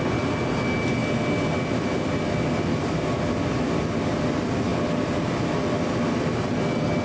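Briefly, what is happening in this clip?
Steady engine and air noise of a Tupolev Tu-154B-2's three rear-mounted NK-8-2U turbofans, heard inside the passenger cabin, with a thin steady whine on top.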